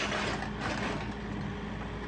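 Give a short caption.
The Link-Belt 145X4LC excavator's four-cylinder Isuzu diesel idling steadily, with a few brief sharp noises over the hum.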